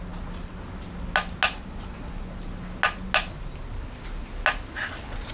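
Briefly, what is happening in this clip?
Six sharp clicks, two of them in quick pairs, over a faint steady hum from a small scooter starter motor spinning at around 10,000 rpm.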